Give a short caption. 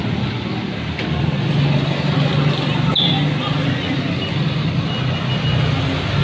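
Steady background hum and noise.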